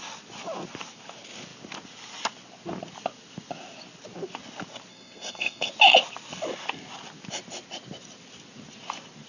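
Angora cat in heat calling: one short, loud meow about five and a half seconds in, with fainter falling calls before and after it.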